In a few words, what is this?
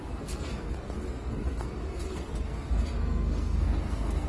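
bus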